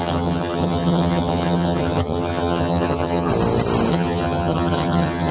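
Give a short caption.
Loud, steady road noise with the wavering hum of motor vehicle engines and a low rumble.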